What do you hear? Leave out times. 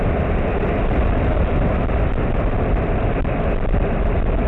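Steady, loud rush of riding noise from a bicycle in city traffic: passing cars and road noise, including inside a road tunnel, mixed with wind on the handlebar camera's microphone.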